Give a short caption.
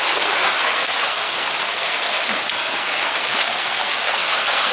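Shallow creek running over gravel and stones: a steady rushing of water.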